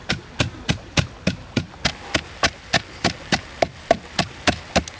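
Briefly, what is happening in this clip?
Wooden pestle pounding chilies and salt in a deep wooden mortar.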